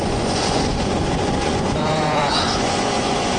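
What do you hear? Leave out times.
Sport motorcycle riding along at steady road speed: engine running under the rush of wind over the on-board microphone.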